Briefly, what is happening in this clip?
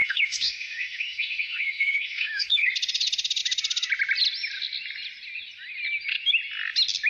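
Birdsong: many chirps and whistled notes with several fast rattling trills, some calls overlapping.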